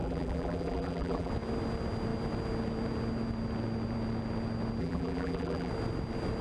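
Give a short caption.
Multiplex Cularis RC motor glider's electric motor and propeller running steadily, heard from on board, with a thin high whine above the hum and wind rushing past.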